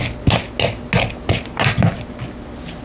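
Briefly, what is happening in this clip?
Spoon tossing julienned golden zucchini strips with salt in a glass bowl.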